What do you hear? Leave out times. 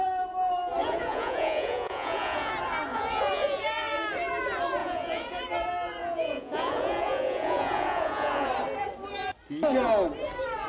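Crowd of protesters, many voices talking and calling out over one another.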